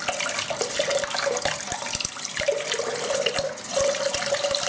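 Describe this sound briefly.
Tap water running and splashing through a horsehair shaving brush as the lather is rinsed out under the faucet, with a steady tone sounding on and off through the splashing.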